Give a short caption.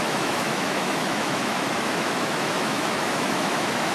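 Rushing whitewater of the Niagara River rapids below the gorge trail, a steady, unbroken wash of water noise.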